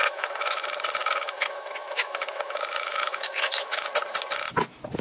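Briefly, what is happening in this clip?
Knife slicing through a smoked sausage on a wooden cutting board: a run of quick cuts with sharp knocks of the blade on the board, over a faint steady hum.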